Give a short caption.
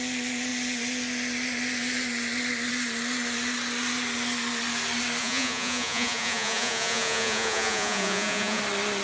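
Diesel Dodge Ram pickup pulling a sled under full throttle, growing louder as it comes down the track.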